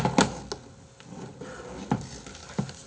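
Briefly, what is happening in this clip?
Dishes and utensils knocking and clattering on a table as a large plate of noodles and a bowl of kimchi are set down: about six sharp knocks.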